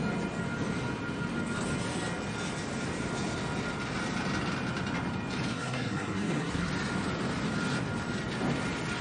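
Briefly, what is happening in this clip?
Freight train rolling by.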